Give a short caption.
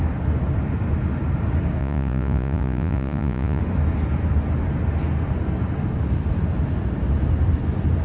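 ThyssenKrupp traction elevator car riding up its hoistway on an express run past the unserved floors: a steady low rumble of travel noise heard inside the cab.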